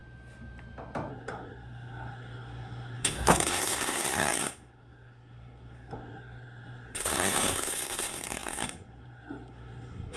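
Lincoln gas-shielded MIG welder laying two short welds, each a crackling arc lasting about a second and a half, filling plug-weld holes in truck bed sheet metal. Small clicks fall between the welds, and a faint steady high tone runs throughout.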